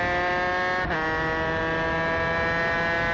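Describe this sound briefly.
Superkart's two-stroke racing engine heard onboard at full throttle.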